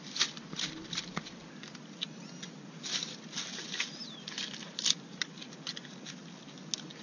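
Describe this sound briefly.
White plastic bag crinkling and Dungeness crab shells clicking as gloved hands handle and pull at the crabs inside it: a run of irregular small clicks and crackles over a steady background rush.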